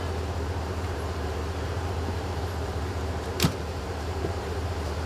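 An ambulance's engine idling with a steady low rumble. A single sharp knock comes about three and a half seconds in.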